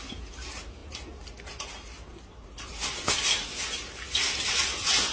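Chain-link fence rattling and clinking as monkeys pull and press against it, growing louder about halfway through, with one sharp click.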